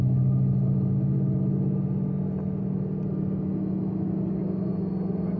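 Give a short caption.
Steady low hum inside the cabin of a Bombardier CRJ-200 regional jet with its rear-mounted CF34 turbofan engines idling on the ground.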